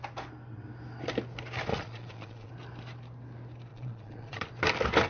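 Blister-carded Hot Wheels cars being handled in a cardboard case: plastic blisters and card backings rustling and clacking irregularly, with the loudest cluster near the end, over a steady low hum.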